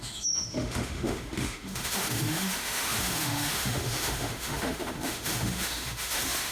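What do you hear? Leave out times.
Cavapoo puppies at play.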